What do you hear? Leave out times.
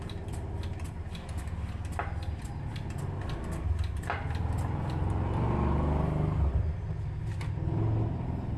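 Sharp metallic clicks and clacks at irregular intervals from a repaired foot pump being worked and tested, over a steady low hum.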